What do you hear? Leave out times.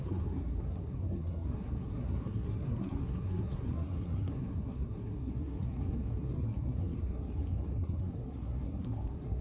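A Ford Cargo 712 truck's diesel engine and road noise while cruising at a steady speed, a continuous low rumble.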